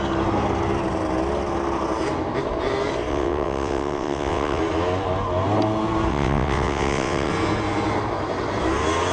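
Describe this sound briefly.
A 50cc two-stroke dirt bike engine running under way, its pitch rising and falling over and over as the throttle opens and closes, with a steady rumble of wind on the microphone.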